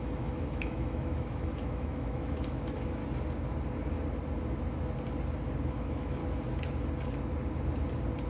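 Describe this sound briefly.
A steady low rumble with a faint constant hum underneath, and a few light clicks scattered through it.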